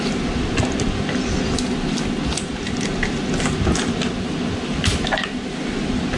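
Granulated sugar being sprinkled over an egg-washed lattice pie crust: faint, irregular light ticks scattered through, over a steady low hum.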